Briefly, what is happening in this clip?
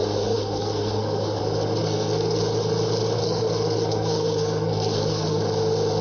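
Motorcycle engine running at a steady note while riding.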